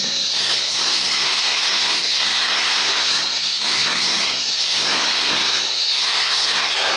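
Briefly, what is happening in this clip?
Old ceramic tiles being broken off concrete stair steps by hand: irregular knocking and scraping.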